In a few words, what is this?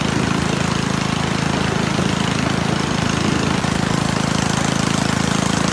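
pickup truck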